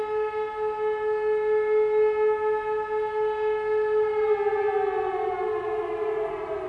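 Old WWII Elektror L1137/1237 electromechanical siren's high-tone unit (about 420 Hz, nine ports), heard with an E57 siren, holding a steady wail, then cut off about three and a half seconds in and winding down with a steadily falling pitch. This is the end of one blast of the fire-alarm signal that calls out the fire brigade.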